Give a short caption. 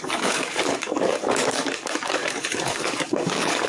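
Brown paper bag rustling and crinkling as it is upended, with plastic-wrapped food packets sliding out and dropping onto a granite countertop in a run of quick, irregular clatters.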